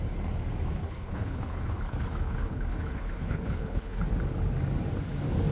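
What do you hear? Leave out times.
Outdoor street ambience dominated by a low, fluctuating rumble.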